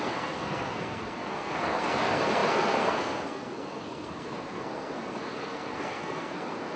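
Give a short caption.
Sea surf breaking on a sandy beach.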